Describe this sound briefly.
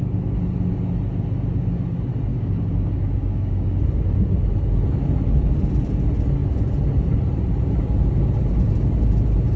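Semi truck's diesel engine and road rumble heard from inside the cab while cruising on the highway: a steady low drone.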